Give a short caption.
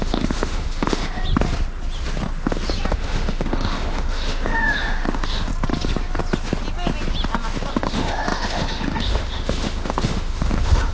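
Footsteps crunching through fresh, deep snow at a steady walking pace, with children's voices calling at a distance.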